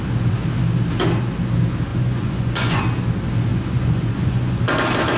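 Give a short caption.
Spatula knocking against a pan while cabbage and kale are stirred.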